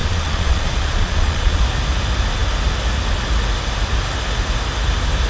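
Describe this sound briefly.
A steady low rumble with a faint even hiss above it, unchanging throughout and without speech.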